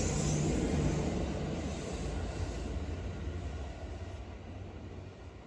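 Kintetsu electric train pulling away from the station platform, its wheels and motors rumbling on the track. Loudest at first, then fading steadily as it draws away.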